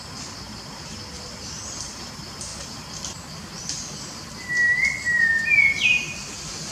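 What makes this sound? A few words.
bird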